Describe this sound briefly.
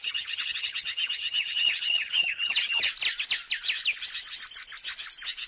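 Mangrove whistler singing.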